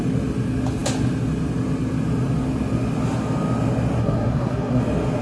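Uber Chill UB-CH1 thermoelectric mini fridge just switched on, its cooling fan running with a steady hum, described as a little bit of a fan sound. A single click comes about half a second in.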